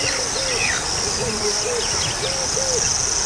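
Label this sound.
insects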